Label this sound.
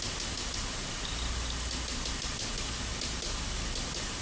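plastic bottle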